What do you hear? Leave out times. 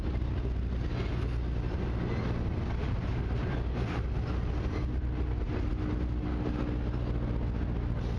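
Double-stack intermodal container well cars of a freight train rolling past: a steady rumble of steel wheels on the rails, with scattered clicks and a faint humming tone that comes and goes.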